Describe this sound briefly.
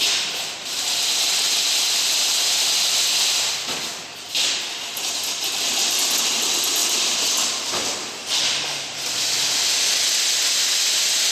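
Automatic chain-link fence weaving machine running.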